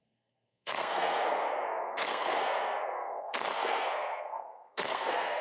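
Springfield Armory Hellcat Pro 9mm pistol firing four shots about 1.3 seconds apart, the first about half a second in, each one echoing as it dies away.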